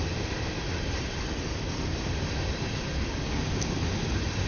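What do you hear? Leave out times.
Norfolk Southern manifest freight train's tank cars and covered hopper cars rolling steadily past, steel wheels running on the rails.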